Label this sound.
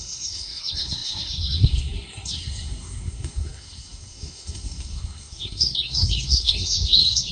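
bird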